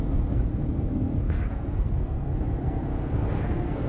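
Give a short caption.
Yamaha TW200 dual-sport motorcycle's single-cylinder engine running steadily while riding, under a heavy low rumble of wind and road noise.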